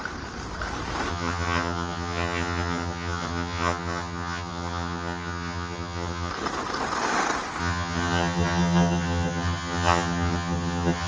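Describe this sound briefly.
Skis sliding and scraping over groomed snow.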